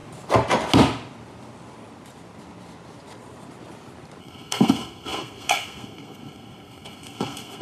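Wooden knocks and thunks of a square wood railing post, with steel rods glued into its base, being set down into drilled holes in a wooden stair frame. A cluster of sharp knocks comes about a second in and is the loudest, then a few lighter knocks come around five seconds in and one comes near the end.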